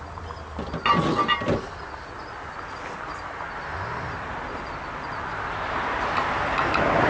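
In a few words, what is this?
pot lid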